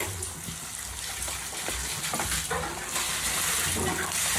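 Thick prawn gravy sizzling in oil in a pan while a wooden spatula stirs and scrapes through it; the gravy has cooked down until the oil separates. The hiss grows louder about three seconds in.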